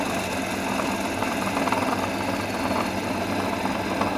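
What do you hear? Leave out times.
Small improvised pen lathe, an old electric motor driving the mandrel by belt, running with a steady hum.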